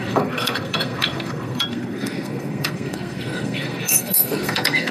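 Scattered metallic clinks and taps of a spanner against steel parts, with a sharper cluster of clinks about four seconds in.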